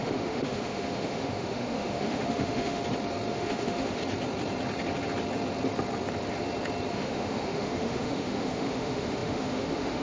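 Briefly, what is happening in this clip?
Vacuum cleaner running steadily with a constant whine, drawing air down through the holes of a homemade downdraft sanding table. A few light knocks come as a sanding block is handled on the table top.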